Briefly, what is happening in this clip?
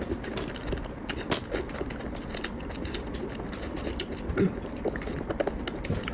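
Close-up eating sounds: irregular sharp clicks and crackles of shellfish shells being peeled by hand, and of chewing.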